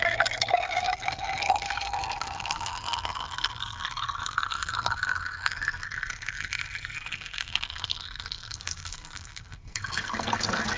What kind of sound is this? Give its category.
Sound effects > Objects / House appliances